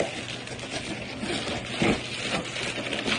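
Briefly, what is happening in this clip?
Plastic wrap crinkling and cardboard box rustling as ceiling fan blades are handled and pulled out of their packaging, with a number of sharp knocks and thumps along the way. A steady low hum runs underneath.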